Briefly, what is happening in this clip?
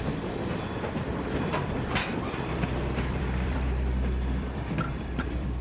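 Baldwin 2-8-0 steam locomotive No. 40's chime whistle blowing three long blasts with short gaps, sounded for a road grade crossing.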